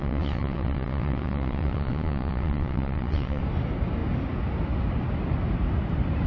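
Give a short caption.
Low steady rumble of the passing bulk carrier Federal Hudson.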